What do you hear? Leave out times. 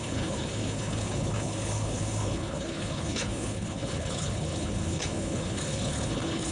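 Diesel engines of a JCB 3DX backhoe loader and a tractor running steadily, with a sharp knock now and then as soil and stones from the bucket land in the steel tractor trolley.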